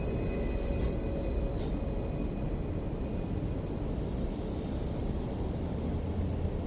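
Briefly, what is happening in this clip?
Hong Kong double-decker electric tram running past close by: a steady rumble of wheels on the street rails.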